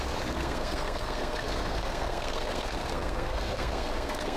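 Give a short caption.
Steady rushing and splashing of harbour water at the quay edge, with a low rumble underneath.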